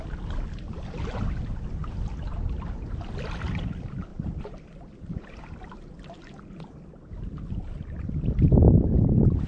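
Wind buffeting the microphone in low, uneven gusts, swelling to its loudest about eight and a half seconds in.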